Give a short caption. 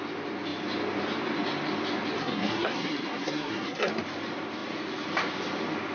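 Steady low rumbling hum, with several light clicks and knocks scattered through it, as cooking oil is poured into a hot, empty aluminium kadai.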